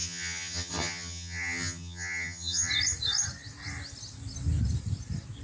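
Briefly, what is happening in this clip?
Crows cawing, several calls in a row, in three bouts, with quick high chirps of a smaller bird in between.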